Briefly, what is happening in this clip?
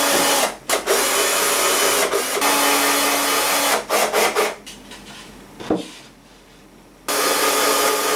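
Cordless drill driver running under load, driving screws into plywood.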